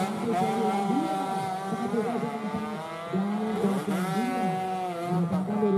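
Several two-stroke 116cc underbone racing motorcycles at full throttle, their engines' pitch rising and dropping again and again as they rev through the gears.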